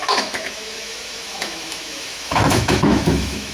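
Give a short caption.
Handling noises at a front-loading washing machine: a series of plastic knocks, clacks and rattles as its detergent drawer is pulled out, filled and pushed shut.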